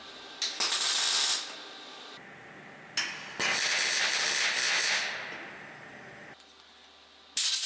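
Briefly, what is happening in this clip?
MIG welder tacking a thin sheet-steel repair panel into a car fender, a crackling arc in three short bursts.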